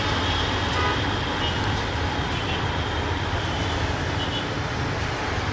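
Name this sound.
vehicles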